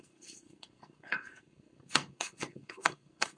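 Trading cards being handled by hand: a quick run of sharp, faint clicks and flicks in the second half as a small stack of cards is squared up and sorted.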